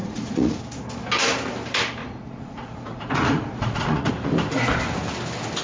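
Old wooden upper kitchen cabinet being slid out of a loft, scraping along the edge and knocking against the framing: two sharp knocks about a second and a half and two seconds in, then lighter knocks and scrapes.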